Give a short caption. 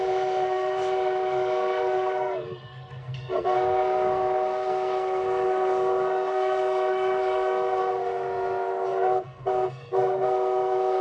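Everett Railroad steam locomotive No. 11 blowing its chime whistle, several notes sounding together, in the long, long, short, long pattern of a grade-crossing signal.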